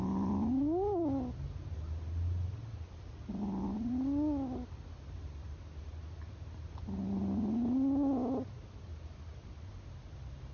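A frightened kitten gives low, drawn-out defensive yowls three times, with a fourth starting near the end. Each opens rough and noisy, then becomes a wail that rises and falls in pitch.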